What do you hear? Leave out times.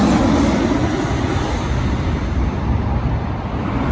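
Twin-engine jet airliners on final approach passing low overhead.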